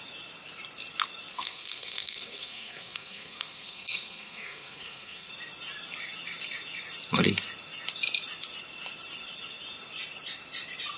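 Crickets chirping at night in a steady, high-pitched trill. A single sharp click comes about four seconds in, and a short falling sound a few seconds later.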